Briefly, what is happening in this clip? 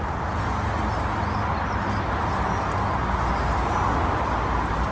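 Water pouring steadily from a plastic watering can's spout onto wet compost in a large pot, a continuous splashing stream.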